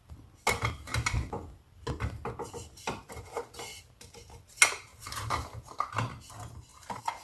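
Scattered clicks, scrapes and light knocks as a glass CRT picture tube is worked loose and slid out of a vintage television chassis, the sharpest knock about four and a half seconds in.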